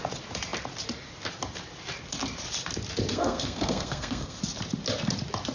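Vizsla puppies' paws and claws clicking on a hardwood floor and rug as they scamper about, in quick, irregular taps.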